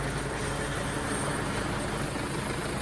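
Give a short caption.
Rescue helicopter flying low overhead, loud and steady.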